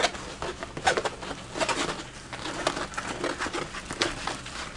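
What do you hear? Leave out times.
Crinkling and crackling of a tightly rolled, plastic-covered diamond painting canvas being rolled the opposite way, with scattered small irregular clicks.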